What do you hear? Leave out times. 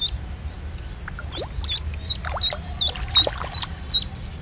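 Small splashes and water sloshing as a live duckling on a line is jigged across the shallow water surface as bait for snakehead. Short high chirps come in clusters now and then.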